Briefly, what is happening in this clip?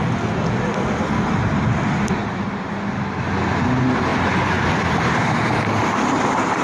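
Road traffic noise, with a vehicle passing close by.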